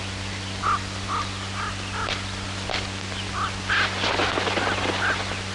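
Spotted nutcracker at a Swiss stone pine cone: short, soft call notes about every half second, with a few sharp clicks, over a steady low hum.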